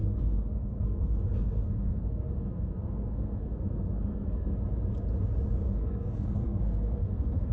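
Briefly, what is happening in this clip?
Car engine and road rumble heard from inside the cabin while driving, steady and low.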